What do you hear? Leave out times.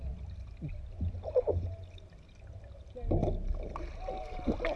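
Pool water heard underwater through a submerged camera: muffled sloshing and bubbling over a low rumble.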